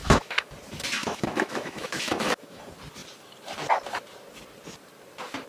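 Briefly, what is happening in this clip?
Household tidying sounds.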